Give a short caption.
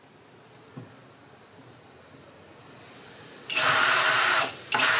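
Kobalt cordless drill driving screws through hairpin-leg brackets into a wooden tabletop, in short bursts of the motor's whine.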